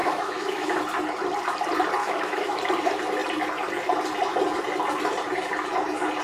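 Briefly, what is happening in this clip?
Water sloshing and pouring as rice is rinsed in a plastic basin and the cloudy rinse water is tipped out onto concrete; a steady splashing and running-water sound.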